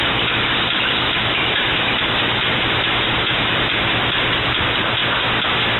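A clock ticking steadily, about two and a half ticks a second.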